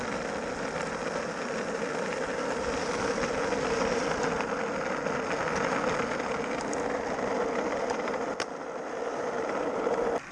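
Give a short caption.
Skateboard wheels rolling steadily over asphalt, heard close to the board.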